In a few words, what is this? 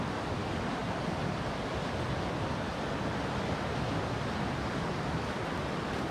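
river rapids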